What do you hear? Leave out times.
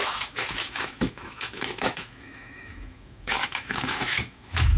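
Stiff paper and card pages of a handmade junk journal being turned and handled, rustling and crinkling in irregular clusters with quieter pauses between.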